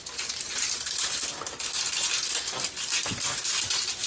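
Hockey trading cards being handled and flipped through by hand: a run of light clicks and crinkles, loudest just before the end.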